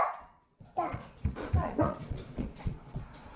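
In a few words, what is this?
dog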